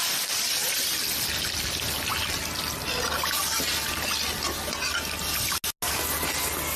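Water pouring into a wok of fried spice paste, then a metal spatula stirring and scraping the thinned curry, with small clicks against the pan. The sound cuts out briefly near the end.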